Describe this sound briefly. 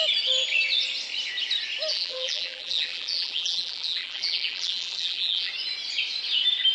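Dense chorus of many songbirds chirping and twittering.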